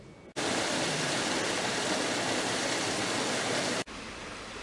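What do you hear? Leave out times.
Small waterfall splashing down a rock face.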